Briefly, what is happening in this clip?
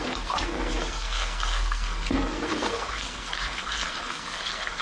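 Kitchen tap running steadily into a sink while a ceramic bowl is scrubbed with a sponge under the stream. Dishes clink and knock against the sink now and then.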